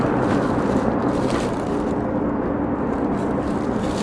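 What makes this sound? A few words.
ambience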